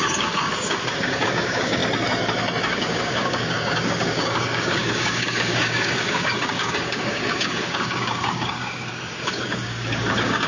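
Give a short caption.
Heavy diesel engine of earthmoving machinery running steadily and loudly.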